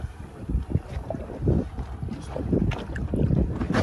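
Wind gusting on the microphone, coming in irregular low surges, with sea water slapping against the side of an inflatable boat.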